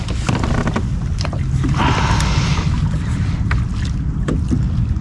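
Wind buffeting the microphone as a steady low rumble, with small waves lapping and slapping against the hull of a fishing kayak in short splashes. There is a louder slosh about two seconds in.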